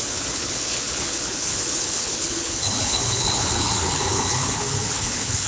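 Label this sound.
streetcar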